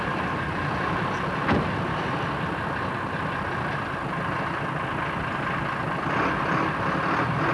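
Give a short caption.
A fire engine runs with a steady noisy rumble.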